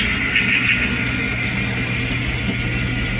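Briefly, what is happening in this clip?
N scale model passenger train running past on the layout track: a steady running whirr that slowly fades as the train moves away.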